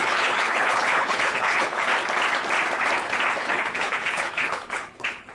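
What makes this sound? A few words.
applause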